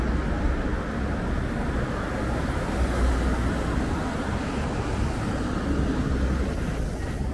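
Street traffic noise: a box van driving past close by, a steady low rumble that thins out near the end.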